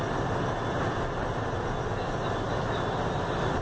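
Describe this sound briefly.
Inside the cabin of a Mercedes-Benz OF-1519 city bus at cruising speed: a steady low engine drone mixed with road and tyre noise.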